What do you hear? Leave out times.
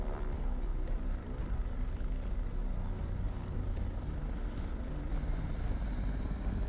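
UH-72 Lakota helicopter running on the ground: a steady mix of turbine and rotor noise, strongest in the low range.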